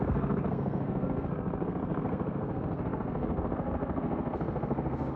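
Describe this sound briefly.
Robinson R44 helicopter in flight: a steady drone of rotor beat and piston engine.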